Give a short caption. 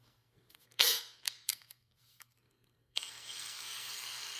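Makita 18-volt cordless hammer drill: a few sharp clicks as its mode ring is turned to the hammer setting.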